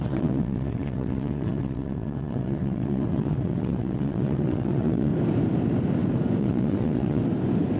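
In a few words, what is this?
airliner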